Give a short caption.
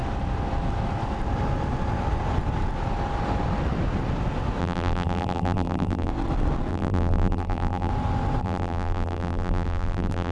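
Cagiva Gran Canyon 900's air-cooled V-twin running at road speed, its note wavering slightly up and down, under heavy wind rush on the bike-mounted microphone.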